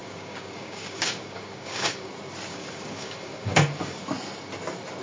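A few light clicks and knocks of kitchen containers and utensils being handled, the loudest a dull knock about four seconds in, over a faint steady hum.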